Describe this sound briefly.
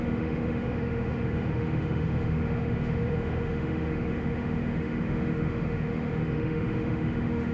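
Airbus A380 climbing after take-off: steady engine and airflow noise, a constant low rumble with a few steady hum tones over it.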